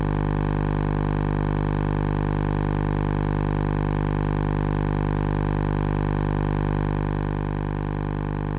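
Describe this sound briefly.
A loud, steady droning hum made of many even tones, with no breaks or rhythm.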